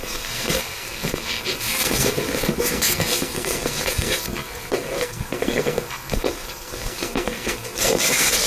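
A cardboard shipping box being cut open: irregular scraping, tapping and handling noises, with a louder burst of tearing near the end.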